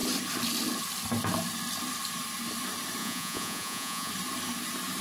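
Bathroom sink tap running in a steady stream, the water splashing over a shoe held under it and into the basin. A single knock sounds about a second in.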